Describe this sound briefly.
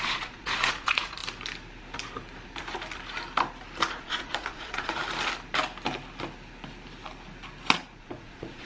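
Crinkling and rustling of a padded mailer and cardboard gift boxes being unwrapped and handled, in irregular crackles and sharp taps.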